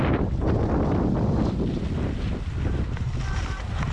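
Wind buffeting the camera microphone while skiing downhill, with a strong rush right at the start, over the hiss and scrape of skis sliding across packed snow.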